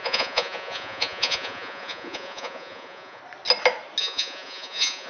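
Irregular metallic clicks and clinks of a hand tool tightening the throttle body's mounting bolts, with brighter ringing clinks from about three and a half seconds in.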